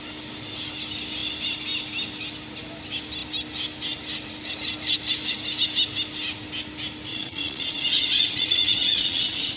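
A troop of common marmosets calling: a rapid chatter of short, high-pitched squeaky chirps that starts about half a second in and grows denser toward the end, with a few sharper, higher whistled notes mixed in.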